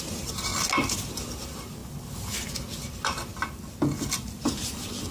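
Scattered light metal clinks and knocks, the loudest about a second in, from handling an outboard's aluminium gearcase as the pinion nut and pinion gear come out of it.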